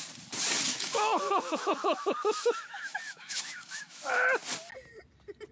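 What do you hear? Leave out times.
Sharp crunching impacts of a person bouncing on an ice-crusted trampoline.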